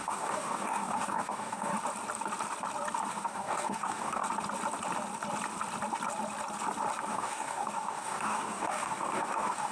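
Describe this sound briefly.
Water rushing and splashing along the hull of a sailing yacht under way, a steady wash broken by many short, uneven splashes and crackles.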